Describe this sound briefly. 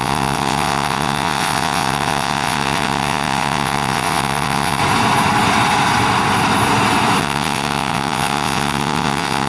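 Claas Lexion 670 combine harvester threshing oats and unloading grain through its auger into a chaser bin drawn by a Fendt 724 Vario tractor: steady running of engines and machinery.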